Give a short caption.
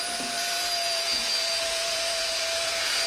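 Lifelong Amaze Pro bagged vacuum cleaner running steadily with a high whine, its narrow nozzle drawn over a fabric Roman blind.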